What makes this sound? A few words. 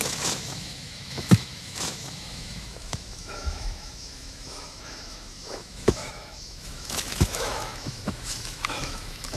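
digging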